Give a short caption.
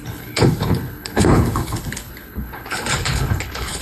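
White louvered bifold closet doors being handled, shut and opened.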